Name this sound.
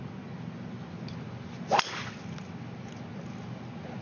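golf shot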